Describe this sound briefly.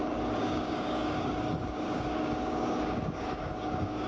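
Engine of a large trailer-mounted wood chipper running steadily at working speed, a constant drone with a steady hum, while pine slash is chipped.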